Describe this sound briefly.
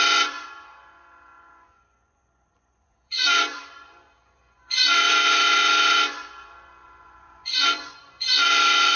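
Nathan five-chime locomotive air horn sounding a chord.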